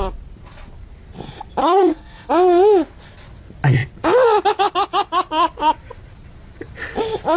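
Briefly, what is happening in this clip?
A baby laughing in repeated high-pitched bouts, some breaking into quick runs of short giggles, with brief pauses between bouts.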